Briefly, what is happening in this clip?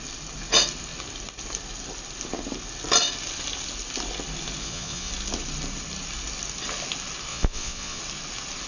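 Oil sizzling steadily in a stainless steel pot of sautéing onions and tomatoes as cut vegetables are dropped in.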